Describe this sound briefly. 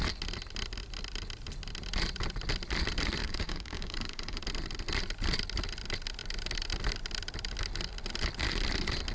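Irregular knocks, rattles and scrapes from a bicycle being ridden, over a low rumble.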